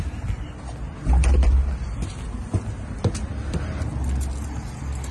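A loud, low thud about one and a half seconds in, as the front door is pulled shut, then a few sharp footstep clicks on concrete steps over a steady low rumble.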